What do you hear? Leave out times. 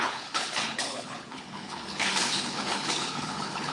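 Clunks and rattling of a snowmobile being shifted about on its dolly stands.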